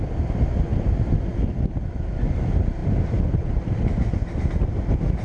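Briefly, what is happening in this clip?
Yamaha DragStar V-twin motorcycle riding at speed, its engine mixed with heavy wind and road rumble.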